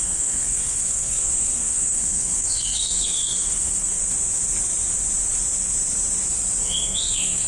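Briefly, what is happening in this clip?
Steady high-pitched insect chorus.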